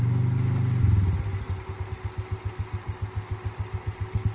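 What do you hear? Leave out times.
A small engine running: it speeds up to a steady higher pitch and drops back to a pulsing idle several times.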